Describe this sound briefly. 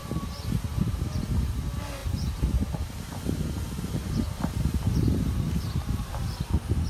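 A wooden fishing caique's launching cradle working down the slipway rails, with a low rumble and scattered knocks.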